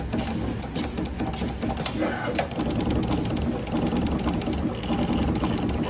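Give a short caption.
Automatic multi-nozzle PVC label dripping machine running, a rapid steady clicking over a low mechanical hum as its nozzles move over the mould and drip liquid PVC.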